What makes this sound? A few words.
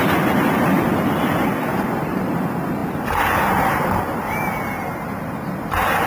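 fireworks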